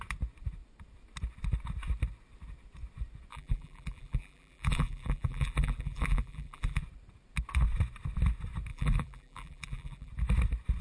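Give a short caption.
Mountain bike riding over a bumpy dirt singletrack, the bike rattling and thumping irregularly over roots and ruts.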